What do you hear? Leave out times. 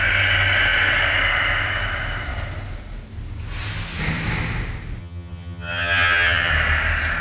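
A man breathing audibly and forcefully, timed to the arm lifts and pull-downs of a yoga exercise.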